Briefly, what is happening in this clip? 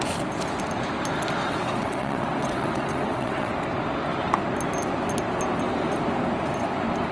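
A dog digging at ice-crusted snow, its paws scratching and breaking the crust.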